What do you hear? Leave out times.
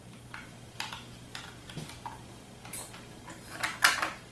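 Light clicks, taps and scrapes of a small 3D-printed plastic case being handled and fitted onto a ceiling-mounted garage door opener.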